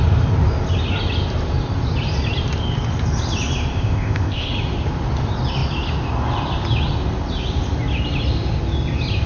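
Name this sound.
animal call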